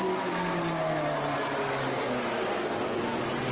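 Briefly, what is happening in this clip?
Engines of several Mini-class dirt-track race cars running at speed around the oval. Their pitch falls and rises as they lap past.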